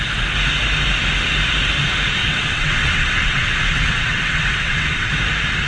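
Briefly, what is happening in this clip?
Wind rushing over the microphone in paraglider flight: a steady hiss with a low buffeting rumble underneath.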